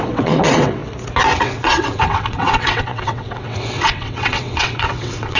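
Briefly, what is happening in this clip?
A TH400 transmission's front band clinking and scraping against the aluminium case as it is worked onto its anchor pin by hand: irregular metallic clinks and rattles.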